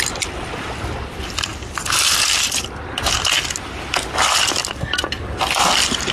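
Crunching of gravel and bone fragments on a river foreshore, stirred or stepped on, in several short bursts with a few sharp clicks.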